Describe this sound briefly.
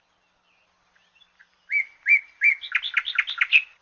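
A bird singing high, clear phrases.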